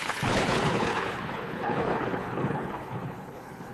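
Rain falling, with a clap of thunder breaking about half a second in and its low rumble slowly fading.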